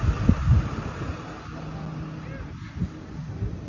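Wind buffeting a phone microphone outdoors: an uneven low rumble with a few heavier gusts about half a second in. Faint voices sound in the background.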